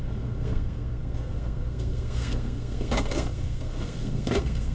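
A steady low hum with a handful of soft knocks and clicks scattered through it, like props or furniture being handled.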